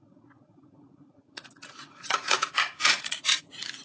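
A Stampin' Up Label Me Fancy handheld paper punch pressed down through cardstock. A run of clicks and crunches starts about one and a half seconds in, and the loudest is a sharp click about three seconds in.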